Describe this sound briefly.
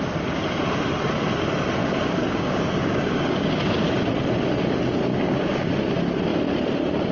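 C-17 Globemaster III's four turbofan engines running steadily at ground idle, a loud continuous jet whine and rush, while cargo vehicles are driven off the open ramp in an engines-running offload.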